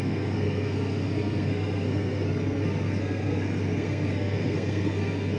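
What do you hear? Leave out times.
Turboprop airliner engine and propeller drone heard inside the cabin in cruise flight: a loud, steady rumble with a strong low hum.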